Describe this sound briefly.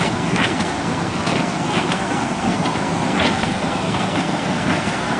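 Steady rushing noise of fast-flowing floodwater pouring through flooded bushland, with scattered light ticks over it.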